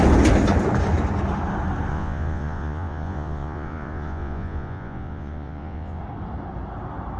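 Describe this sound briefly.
Road traffic crossing a railroad grade crossing.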